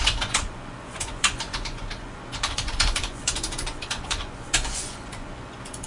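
Typing on a computer keyboard: irregular runs of key clicks.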